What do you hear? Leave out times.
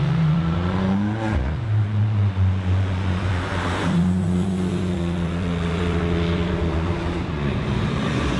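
Several performance cars, BMWs among them, accelerating past one after another, their engine notes rising and falling as they rev and shift gears.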